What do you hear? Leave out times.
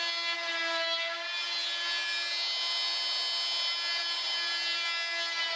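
Vibrating saw running steadily with an even buzz as it cuts out a molded gear door part, the blade rasping through the material.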